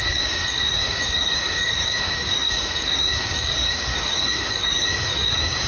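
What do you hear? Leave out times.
Cicadas droning in tropical forest: a shrill, continuous high buzz with a fast pulsing shimmer on top.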